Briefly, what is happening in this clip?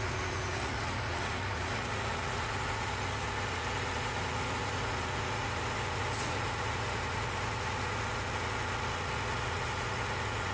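Diesel fuel injection pump test bench running steadily: the bench's drive motor hums and the injection pump turns under it while the pump is being set.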